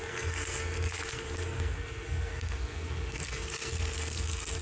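Low rumbling handling noise with a few faint clicks and crinkles, as ingredients and packets are handled beside a stone mortar, over a faint steady hum.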